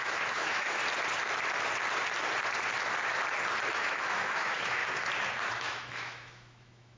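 Audience applauding, starting abruptly and fading out about six and a half seconds in.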